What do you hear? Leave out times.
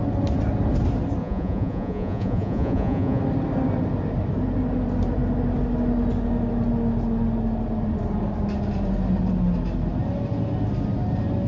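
Mercedes-Benz O530 Citaro city bus under way, heard from inside the passenger cabin: a steady engine and road drone.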